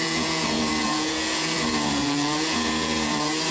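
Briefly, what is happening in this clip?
Handheld cut-off saw with a spinning disc cutting through steel rebar. The motor runs at a steady high speed with brief dips in pitch as the disc bites.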